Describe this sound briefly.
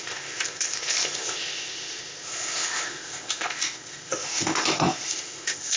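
Plastic bag of dry bread mix crinkling and rustling as the mix is shaken out of it into a bread machine pan.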